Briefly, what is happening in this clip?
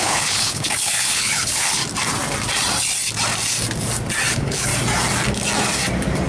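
Steady outdoor noise with a low motor hum underneath, mixed with the handling of fish and plastic baskets as whole cobia are sorted.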